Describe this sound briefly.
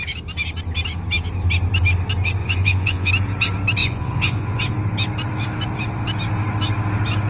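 Distant diesel locomotive hauling a train.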